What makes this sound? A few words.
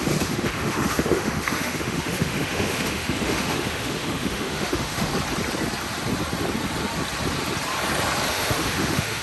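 wind and surf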